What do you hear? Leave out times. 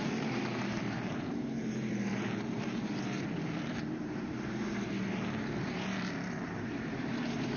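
Several ARCA stock cars' V8 engines running hard at racing speed, loud and unbroken. Their pitch rises and falls in overlapping waves as the cars come past and go round.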